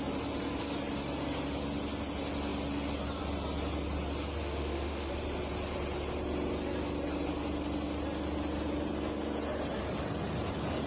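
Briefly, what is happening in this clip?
Electric-motor-driven corn stalk chopper running under load, its rotor shredding corn stalks into fine pieces. A steady mechanical noise with a high whine over it.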